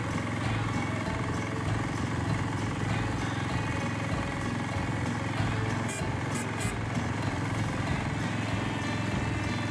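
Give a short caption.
Small engine of a chain-driven Jacobsen utility vehicle running steadily as the vehicle drives along.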